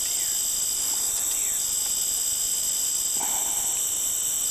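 A night chorus of crickets and other insects: steady, high-pitched trilling in several overlapping pitches, one voice dropping out for a moment and coming back. A brief faint rustle or whisper-like noise comes about three and a half seconds in.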